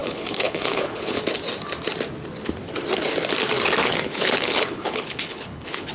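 Plastic courier bag crinkling as it is cut open with scissors and handled, loudest from about two and a half seconds in.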